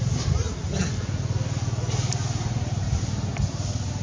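Steady low rumble with faint voices in the background and a few small clicks.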